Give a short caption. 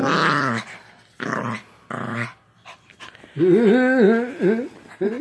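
Puppy growling and whining in play, in four or five short bouts with pauses between, as it play-bites a person's fingers.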